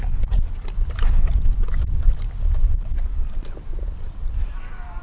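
A dog eating raw meat from a stainless steel bowl: scattered wet chewing and licking clicks over a heavy low rumble that dominates the sound.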